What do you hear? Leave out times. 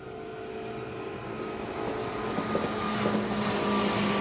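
Red Meitetsu electric train passing.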